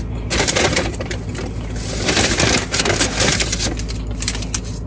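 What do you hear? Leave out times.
A person chewing and eating fast food, with crunching and the crackle of paper wrappers and bag.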